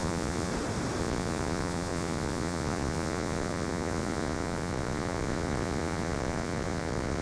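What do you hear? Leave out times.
Floodwater churning and rushing through a river dam.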